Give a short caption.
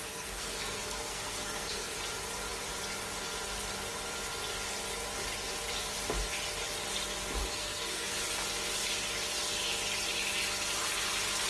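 Salmon steak and green beans sizzling in oil in a frying pan, over the steady hum of an induction cooktop, with a few light spatula taps.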